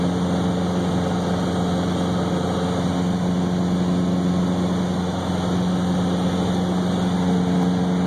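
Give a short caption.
Cessna 172's piston engine and propeller droning steadily in flight, heard from inside the cabin.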